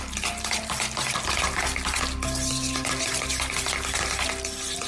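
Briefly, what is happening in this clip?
Long metal chopsticks briskly stirring a sticky minced pork and celery filling in a stainless steel bowl: a wet, rapid churning, peppered with quick clicks and scrapes of metal on the bowl.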